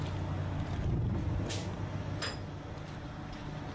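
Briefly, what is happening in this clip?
Truck engine idling steadily, with a few sharp clicks over it.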